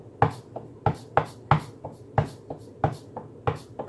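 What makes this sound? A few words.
sampler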